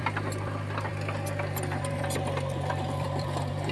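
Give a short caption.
Heavy machine's diesel engine running steadily at a constant speed, with scattered light clicks over it.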